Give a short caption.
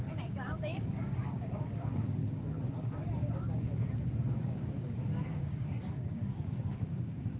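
Street ambience: several people talking at once over a steady low rumble, with a few light clicks.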